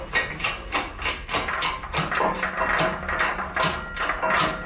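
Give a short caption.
Shop press forcing a steel axle out of a locomotive wheel.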